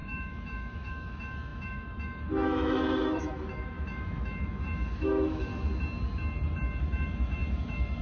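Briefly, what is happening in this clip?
Diesel freight locomotive's air horn sounding the grade-crossing warning as the train approaches.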